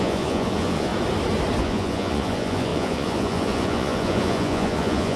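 Sea waves surging against rocks at the shore, a steady, even rush of water with no single crash standing out.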